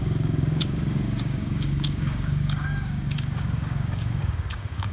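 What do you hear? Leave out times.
A low engine hum that swells and eases, with many sharp little clicks and smacks of people chewing cake.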